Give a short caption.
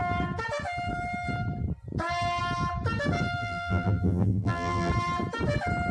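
A solo trumpet playing a slow, solemn call in long held notes, one after another.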